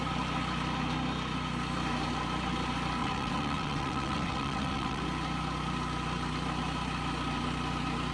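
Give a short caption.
Small gasoline engine of a Woodland Mills HM122 portable bandsaw sawmill running steadily at constant speed.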